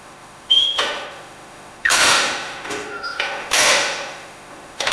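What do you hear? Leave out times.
Hand-wrought iron lock mechanism of a 19th-century Empire-style chest lid being worked.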